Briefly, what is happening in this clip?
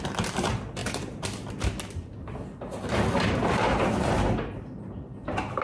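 Paper shopping bag and plastic-wrapped goods rustling and crinkling as items are lifted out of the bag, in irregular bursts with short pauses between.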